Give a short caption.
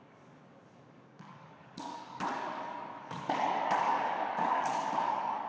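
Racquetball rally: a string of sharp cracks as the racquet strikes the ball and the ball hits the walls and floor. Each crack rings out in the court's long, hollow echo.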